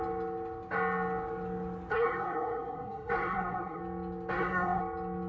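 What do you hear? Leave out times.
Church tower bell tolling.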